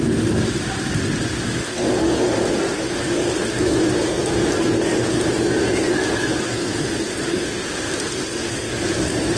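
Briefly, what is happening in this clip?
Heavy rain pouring onto a flooded street during a thunderstorm, with thunder rumbling low under the steady hiss of the rain.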